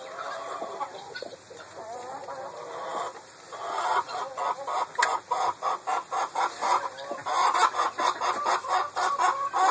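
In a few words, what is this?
chicken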